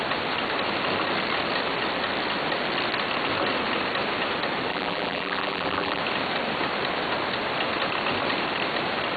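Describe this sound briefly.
Old Junghans mechanical clock movement ticking steadily, its escapement beating faintly over background hiss.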